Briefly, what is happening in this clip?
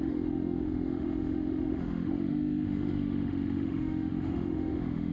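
Motorcycle engine running under way, its pitch stepping up and down with throttle and gear changes.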